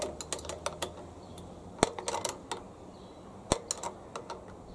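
Metal spanner clicking and ticking against a small nut as the lawnmower airbox's retaining nuts are tightened, in three short clusters of clicks.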